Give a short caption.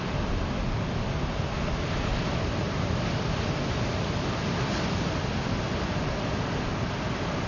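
Ocean surf breaking on a beach: a steady rush of waves.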